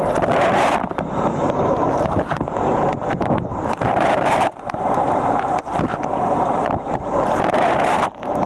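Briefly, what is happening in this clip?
Fisher & Paykel Nautilus dishwasher mid-wash, recorded from inside the tub: continuous rushing and splashing of water jets against the camera, with irregular sharper slaps of spray.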